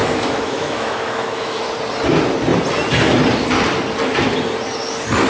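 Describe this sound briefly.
2WD short course RC trucks with 13.5-turn brushless electric motors running laps, several short rising and falling motor whines as they accelerate and brake, with a steady faint hum underneath.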